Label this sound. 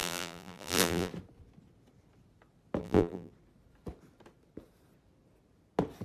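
tissue paper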